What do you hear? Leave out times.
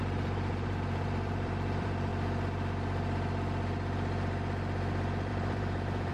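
Tractor engine running steadily at an even speed while its loader sets a heavy pine log onto the sawmill bed.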